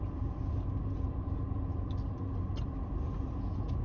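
Steady low hum of a car idling, heard from inside the cabin, with a few faint clicks from chewing a crunchy cookie.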